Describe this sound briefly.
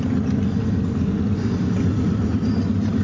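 Steady low rumble of a 1955 Chevrolet Bel Air on the move, engine and road noise heard from inside the cabin.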